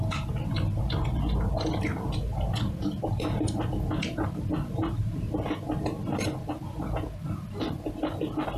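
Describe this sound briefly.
Two people eating hakka noodles: chewing, slurping and wet mouth smacks, with many short, irregular clicks.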